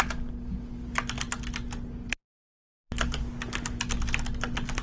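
Rapid keyboard typing: quick runs of clicking keystrokes in two bursts, broken by a short silent pause about two and a half seconds in, with a steady low hum under the clicks.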